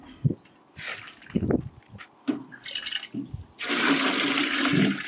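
Rinse water poured off washed apples from a metal basin into a square metal tin: a loud, steady splashing rush starting about three and a half seconds in and lasting about a second and a half. Before it come a few short knocks and soft sloshing.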